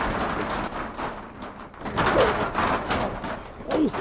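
A violent scuffle: repeated heavy thuds and blows with clothing rustling, and a few short strained cries or grunts.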